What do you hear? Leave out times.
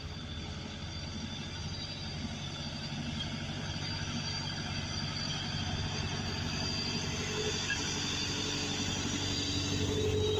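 Sakai R2S road roller's diesel engine running steadily as the roller drives along, growing louder as it comes closer.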